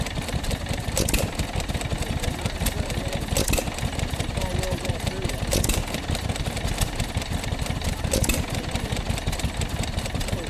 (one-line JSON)
{"title": "Welburn, York, UK - john deere model e 1938 ...", "date": "2022-07-26 12:35:00", "description": "john deere model e 1938 stationary engine ... petrol ... 1 and half hp ... used for water pump ... corn shellers ... milking machine ... washing machine ... sheep shearing ...", "latitude": "54.26", "longitude": "-0.96", "altitude": "47", "timezone": "Europe/London"}